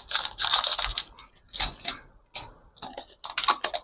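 Plastic wrapper of a Cadbury Dairy Milk chocolate bar crinkling and crackling in the hands as it is opened, in a run of short irregular bursts.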